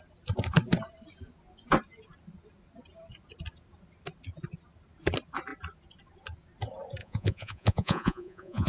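Computer keyboard typing: single keystrokes and short runs of taps with pauses between them.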